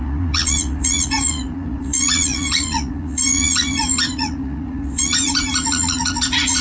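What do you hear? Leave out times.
Recorded bird chirping played through a smartphone speaker: quick runs of short, high chirps that come in bursts with brief gaps, over a steady low hum.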